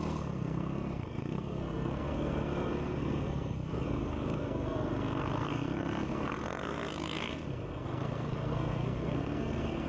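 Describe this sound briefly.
Sport quad (ATV) engine running under way across sand, close to the microphone. Its note rises and falls with the throttle, with several brief dips where the throttle is let off.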